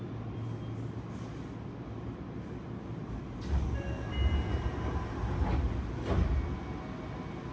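Inside a stopped Yokohama Municipal Subway 3000S subway car: a steady hum, with a stretch of heavier low rumbling and a few sharp hisses between about three and a half and six and a half seconds in. The car's doors are opening near the end.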